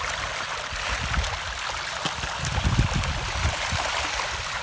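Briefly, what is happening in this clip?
Steady rush of flowing water, with low rumbles now and then.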